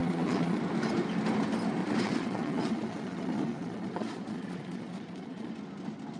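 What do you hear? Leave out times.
Victorian Railways Y-class diesel shunting locomotive Y133 running slowly past.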